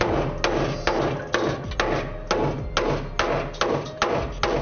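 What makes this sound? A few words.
hammer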